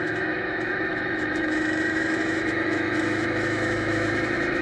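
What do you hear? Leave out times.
Yamaha TDM's parallel-twin engine running steadily under way at road speed, with wind and road noise, heard through an action camera's waterproof housing.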